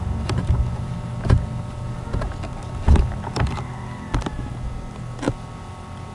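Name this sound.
knocks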